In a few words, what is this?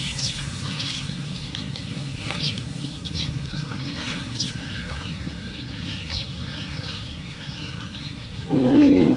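cow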